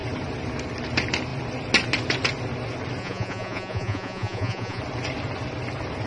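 A plastic sachet of caldereta sauce mix crinkling in two quick runs of sharp crackles, about one and two seconds in, as it is shaken empty over the pot, over a steady hiss from the simmering pot.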